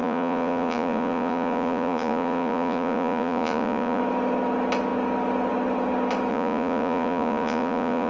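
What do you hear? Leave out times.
ESU sound decoder in an OO-gauge Class 92 electric locomotive model playing the standing locomotive's simulated electrical equipment.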